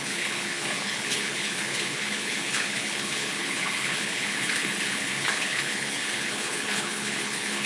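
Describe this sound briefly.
Round-stick (dowel) machine running steadily, its cutter head turning square wooden blanks into round handles for shovels and brooms. There is a constant hum and hiss of cutting, with scattered short knocks.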